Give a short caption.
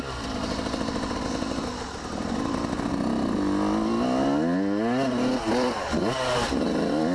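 Yamaha YZ125 two-stroke single-cylinder dirt bike engine heard on board while riding a trail, revving up and dropping back again and again as the rider throttles and shifts.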